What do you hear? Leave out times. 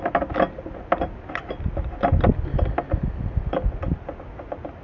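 Plastic syringe knocking and clinking against a glass jar.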